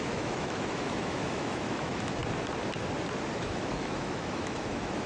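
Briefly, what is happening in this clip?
Strong wind rushing through swaying oak trees, a steady wash of noise like surf.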